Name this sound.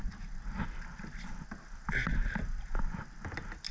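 kayak paddle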